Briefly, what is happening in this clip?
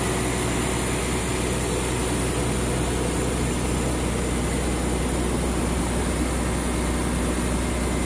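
Crawler excavator's diesel engine running steadily.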